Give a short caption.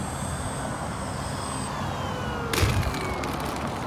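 Electric RC warbird's motor and propeller whining faintly, the whine sliding down in pitch, over a steady outdoor hiss.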